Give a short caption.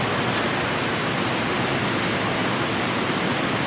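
Steady rushing noise of road traffic and idling vehicles at an airport kerbside, without a clear engine note.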